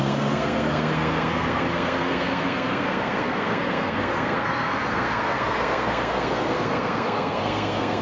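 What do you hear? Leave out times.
Steady rumble of motor traffic.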